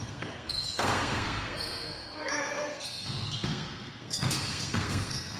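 Basketball being dribbled on a gym's hardwood floor during play, with several sharp knocks and players' voices calling out.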